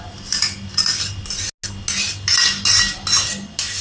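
A metal spoon scraping thick condensed milk out of a small stainless steel bowl: a run of about eight quick scraping strokes, roughly half a second apart.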